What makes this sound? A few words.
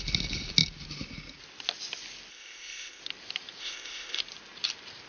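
camera handling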